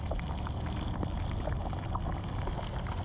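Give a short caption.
Fish fillets frying in oil in a pan over a wood fire, sizzling with a dense, steady crackle, over a low wind rumble on the microphone.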